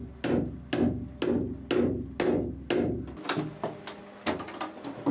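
Hammer driving a nail into wood: seven firm blows, about two a second, followed by a run of lighter, quicker taps.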